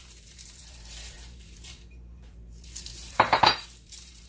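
Salt sprinkled by hand over skewered peppers and onions on parchment paper, faint. About three and a half seconds in there is a short cluster of clicks and clinks, the loudest sound.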